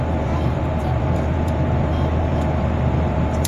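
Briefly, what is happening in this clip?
Steady drone inside a passenger airliner cabin: a low hum with a faint whine over it from the engines and air system.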